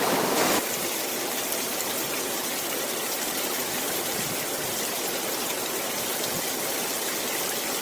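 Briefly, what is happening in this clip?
Water rushing over river rapids at a weir, a loud steady rush.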